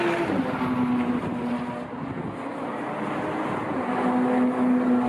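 Jaguar F-Type sports car driving past on the racetrack. Its engine note drops sharply in pitch about half a second in as it goes by, then holds steady, with a slight rise near the end.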